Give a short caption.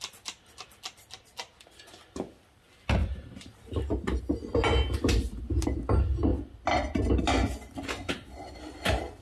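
A tire being worked onto a small wheel rim by hand.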